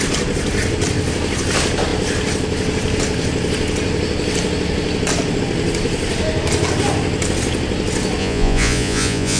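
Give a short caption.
An engine running steadily at a constant pitch, with scattered metal clinks and knocks of metal pans and tools on a concrete job.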